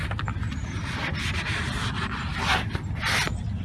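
Paper towel rubbing over the hard plastic of a black pond shell around a PVC pipe fitting, drying off leftover water in short wipes, the loudest near the end.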